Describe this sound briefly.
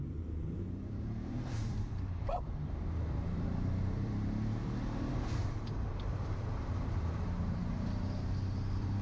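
Twin-turbo Nissan 300ZX's 3.0-litre V6 heard from inside the cabin, accelerating through the gears with a manual gearbox. Its note climbs, drops at each upshift and climbs again.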